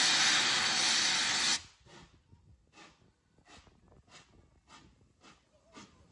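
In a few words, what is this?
steam locomotive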